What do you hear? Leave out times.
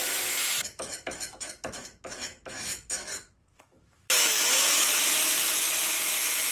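A handheld power tool working plastic tire levers, run in four bursts.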